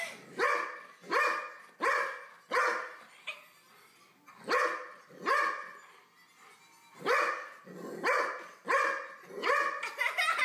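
Golden retriever barking at a cushion's zipper: about a dozen sharp barks in three bouts, with short pauses about three seconds in and again around six and a half seconds in, then a quicker flurry near the end.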